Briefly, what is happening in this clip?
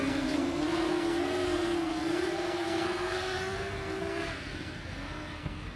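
F600 autograss racing cars with high-revving 600cc motorcycle engines, racing on a grass track.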